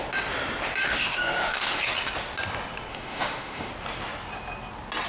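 Metal scraper clinking against the steel bars and marble slab of a candy cooling table while working a cooling batch of hard candy: several sharp ringing clinks at irregular spacing in the first few seconds, then one more near the end.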